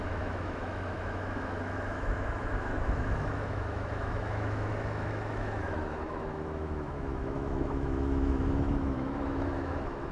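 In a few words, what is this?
motorcycle engine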